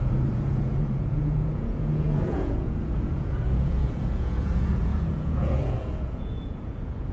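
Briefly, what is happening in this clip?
Motorcycle riding in slow, heavy city traffic: a steady rumble of its engine and the surrounding cars and trucks.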